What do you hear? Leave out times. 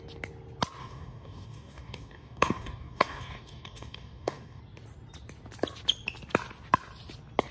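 Pickleball rally.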